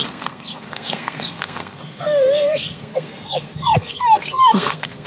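Bernese mountain dog puppy whining: footsteps crunch on gravel at first, then about two seconds in comes a wavering whine, followed by a string of short falling whimpers.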